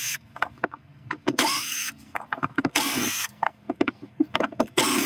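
Cordless drill backing screws out of a boat seat pedestal's base plate on the floor: four short runs of about half a second each, the motor whine rising as each run starts, with small clicks of handling between them.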